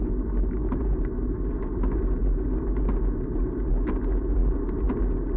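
Steady low rumble of wind and road vibration on the microphone of a bicycle-mounted camera while riding along a paved path, with light clicks now and then.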